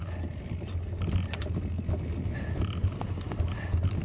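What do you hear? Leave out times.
Gravel bicycle rolling over a gravel road: tyres crunching, with frequent rattling clicks over a steady low rumble.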